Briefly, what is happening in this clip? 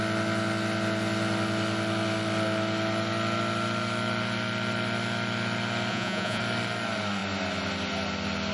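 Portable fire pump engine running hard while pumping water to the attack hoses.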